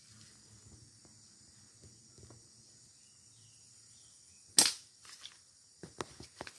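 A slingshot shot: one sharp snap as the rubber bands are released, about four and a half seconds in. Smaller clicks and rustling follow toward the end.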